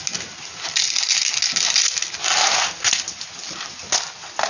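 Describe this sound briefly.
Cats crunching dry kibble and pushing it around in plastic bowls.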